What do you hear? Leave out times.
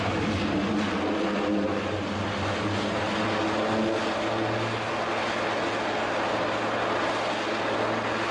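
Airbus A400M's four Europrop TP400 turboprops running at high power with their propellers in beta (reverse pitch), a loud steady propeller and engine noise of reverse thrust braking the aircraft after touchdown.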